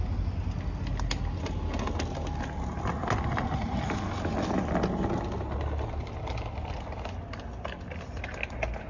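Garden-railway model train running along the track: a low rumble with irregular clicks and ticks from wheels on the rails, swelling at the start and easing off toward the end, with one sharper click about three seconds in.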